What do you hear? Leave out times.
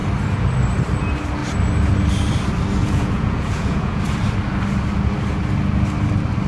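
Steady low rumble of street traffic, with a large vehicle's engine running.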